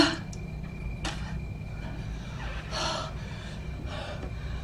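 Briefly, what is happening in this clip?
A woman gasping and breathing heavily and raggedly.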